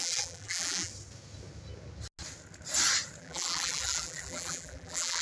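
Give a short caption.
Dry rice grains swept and spread by hand across a large metal tray, making an irregular series of short scraping rushes.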